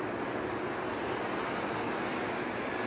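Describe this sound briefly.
Boeing 737 jet airliner's engines running with a steady rushing noise as it comes in to land.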